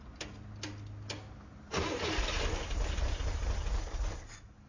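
A 1963 Corvair's air-cooled flat-six is cranked on its starter with the chokes newly hooked up on a cold engine. After a few sharp clicks, it catches about one and a half seconds in, runs for about two and a half seconds and then dies.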